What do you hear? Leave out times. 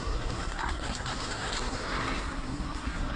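Mountain bike rolling fast down a trail, heard from a chest-mounted GoPro: steady wind rumble on the microphone and tyre noise, with scattered clicks and knocks from the bike over bumps.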